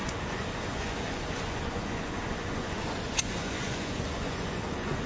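Steady low rumbling noise of wind buffeting the microphone, with one sharp click about three and a half seconds in.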